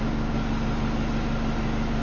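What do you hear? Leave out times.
A car engine idling with a steady low hum, heard from inside the cabin.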